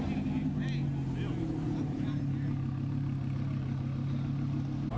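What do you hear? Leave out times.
Car engines at low speed.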